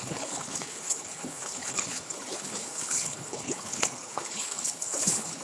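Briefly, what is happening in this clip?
Choppy water splashing and rushing against a sea kayak's hull as it moves through a tidal stream, with wind buffeting the microphone.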